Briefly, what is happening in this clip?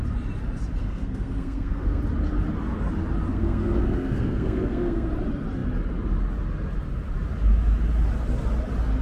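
City street traffic: road vehicles running past on a multi-lane road.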